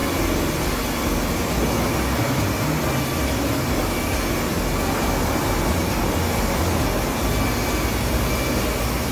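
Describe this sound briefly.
Handheld electric rotary polisher running steadily with its round pad buffing car paint: a constant motor whine over the rushing of the pad.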